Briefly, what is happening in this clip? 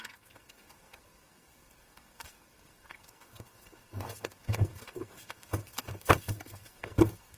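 Metal tools and engine parts clinking and knocking at irregular moments while an NSU Pretis 175 engine is taken apart. A low hum comes and goes.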